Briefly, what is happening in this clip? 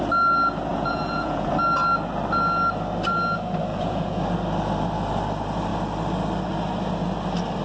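John Deere 60G compact excavator working.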